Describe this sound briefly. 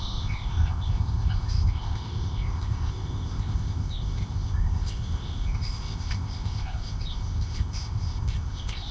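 Wetland birds calling at intervals, including harsh caw-like calls and short chirps, over a steady low rumble.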